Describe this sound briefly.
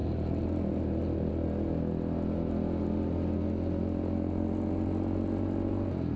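Honda CBR150R's single-cylinder engine running while cruising, heard from the rider's seat over a steady rush of wind. The engine pitch shifts a few times as the throttle changes.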